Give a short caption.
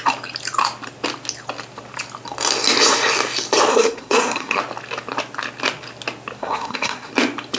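Close-miked eating of sugar-glazed mandarin tanghulu: the hard candy shell cracks in many sharp crunches between bites and chewing of the juicy segments.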